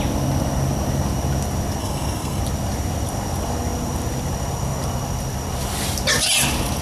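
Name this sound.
hog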